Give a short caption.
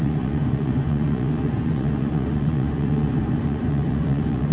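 Steady roar of an Airbus A330's Rolls-Royce Trent 700 engines and airflow heard from inside the cabin during the climb after takeoff: a low rumble with a steady hum.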